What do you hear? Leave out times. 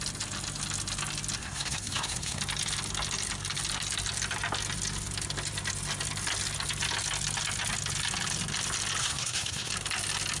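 Fat and juices sizzling and crackling on hot charcoal under a rotisserie chicken in a charcoal kettle grill: a steady hiss with many small crackles, over a steady low hum.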